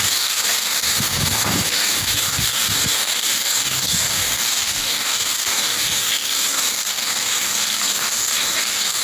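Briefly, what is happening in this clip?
Pieces of katla fish, rubbed with salt and turmeric, sizzling as they are lowered into hot mustard oil in a frying pan on high heat. A single click comes first.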